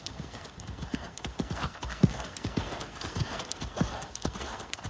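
A horse's hooves thudding faintly and unevenly on sand arena footing as it canters.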